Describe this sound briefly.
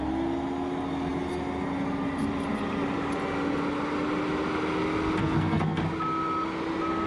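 John Deere 331G compact track loader's diesel engine running under load, its pitch rising and falling as the machine pushes and turns in dirt.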